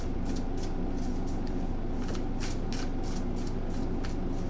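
A tarot deck being shuffled by hand: cards slapping and riffling against each other in a quick, irregular run of short crisp snaps, about three a second.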